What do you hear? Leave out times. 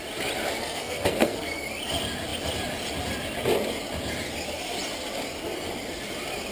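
Several radio-controlled off-road cars racing on a clay track: a continuous run of small motors and tyres, broken by scattered sharp knocks as cars land from jumps and hit bumps.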